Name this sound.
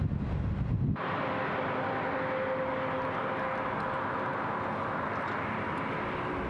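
train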